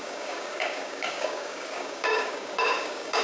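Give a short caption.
Spatula scraping and tapping against the inside of a ceramic mixing bowl in short, faint strokes, scooping the last of a soft vegetable and ricotta filling out into a pie dish.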